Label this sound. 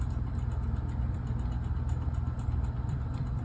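wall clock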